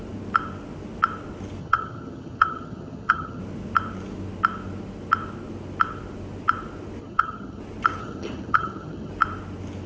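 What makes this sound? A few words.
ticking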